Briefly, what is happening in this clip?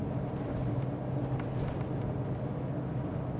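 Motorhome driving at speed, heard from inside the cab: a steady low drone of engine and road noise.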